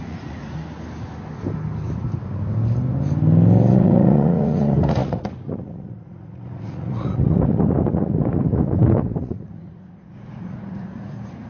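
Audi S6 accelerating hard away: its engine note climbs steadily for about two seconds, breaks off sharply about four and a half seconds in with a few sharp cracks, then surges loudly again before fading as the car drives off.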